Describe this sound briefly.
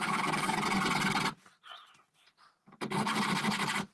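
Flat hand file worked in strokes across a small metal piece clamped in a bench vise.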